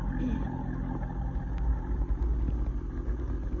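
Dodge Charger Widebody's V8 idling with a steady low rumble.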